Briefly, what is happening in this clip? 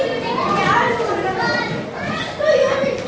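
Audience chatter: many overlapping voices, children's high voices among them, with no one voice clear.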